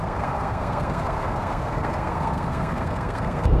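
Steady road noise of a car driving at highway speed.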